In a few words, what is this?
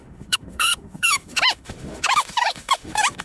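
dog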